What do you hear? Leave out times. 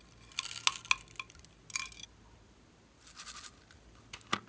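Scattered clicks, taps and short rustles of plastic slime containers and small bottles being handled, with beads and glitter shaken out onto slime in a glass tray.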